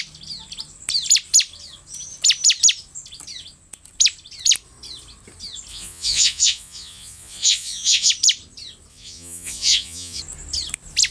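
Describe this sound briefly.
Bar-winged prinia (ciblek) singing.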